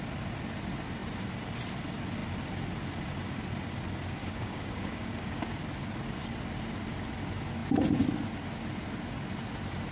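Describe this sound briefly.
Steady low mechanical hum of a vehicle workshop.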